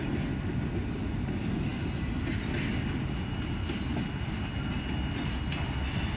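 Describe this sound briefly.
Double-stack intermodal freight train's container well cars rolling past on the rails, wheels rumbling and clacking.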